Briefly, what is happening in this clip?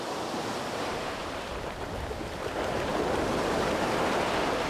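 Ocean surf breaking on the shore.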